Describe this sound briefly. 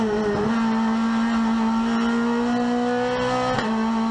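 Renault Clio Cup race car's engine heard from inside the cabin at racing speed.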